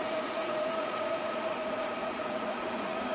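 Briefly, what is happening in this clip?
Deutsche Bahn ICE high-speed train moving along an underground station platform: a steady rolling rumble with a held high whine, growing gradually louder.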